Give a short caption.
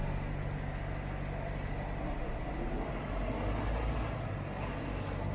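Semi truck's diesel engine running at low speed as the truck creeps forward, a steady low hum heard from inside the cab, with a few brief louder bumps along the way.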